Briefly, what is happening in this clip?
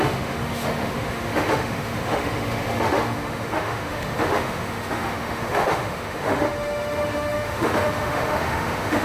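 Meitetsu electric local train running, heard from the driver's cab: a motor whine rising slowly in pitch as the train gathers speed, over a steady rumble. The wheels click over rail joints.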